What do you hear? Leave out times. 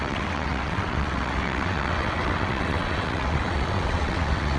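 Steady outdoor rumble of city road traffic mixed with distant jet-engine noise from the airport.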